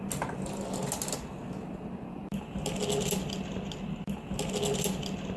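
Plastic LEGO Technic parts clicking and rattling as a rubber-band-powered toy car is set off and runs across a tabletop, with two busier stretches of rattling in the middle, over a faint steady hum.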